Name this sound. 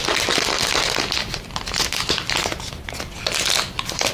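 candy wrapper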